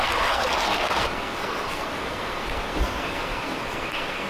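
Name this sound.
outdoor ambience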